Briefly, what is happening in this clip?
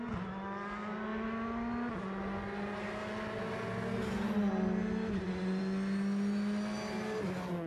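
Rally car engine at full throttle on a special stage, its pitch climbing and dropping back again and again as it shifts up and down through the gears while approaching and passing. A few sharp cracks come when it lifts off the throttle.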